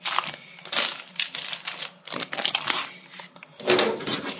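Plastic Lego poly bag crinkling and crackling in irregular bursts as it is handled.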